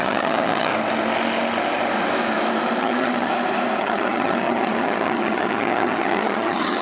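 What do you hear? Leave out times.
A pack of street stock race cars running hard around a paved oval, their engines a loud, steady, layered drone.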